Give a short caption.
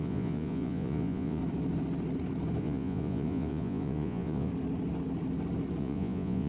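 Ford Mustang drag car doing a burnout.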